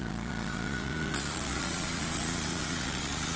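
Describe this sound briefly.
Small gasoline engine of a pressure washer running steadily.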